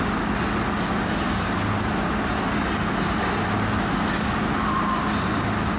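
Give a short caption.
Steady mechanical hum over an even rushing noise, unchanged throughout.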